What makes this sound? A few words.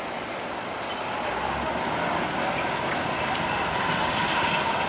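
ferry engine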